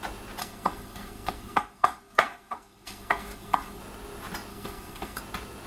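Chef's knife mincing orange zest on a plastic cutting board: a steady run of blade strikes, about three a second, a few of them louder around one and a half seconds in.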